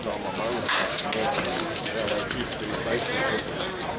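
Slowpitch softball bat striking the ball: one sharp, loud crack about a second in, followed by a few fainter clicks, over low murmured voices.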